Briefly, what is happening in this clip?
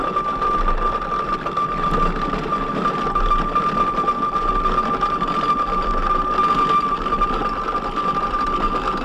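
1901 Burrell agricultural steam traction engine standing idling, its motion ticking over with a steady rhythmic mechanical clatter, and a steady high singing tone over it.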